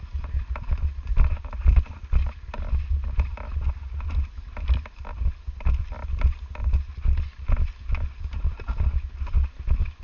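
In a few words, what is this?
footsteps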